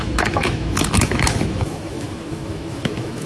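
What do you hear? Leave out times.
Hand-handling sounds.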